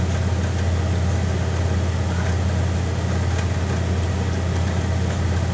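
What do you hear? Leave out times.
A steady low machine hum that runs on unchanged.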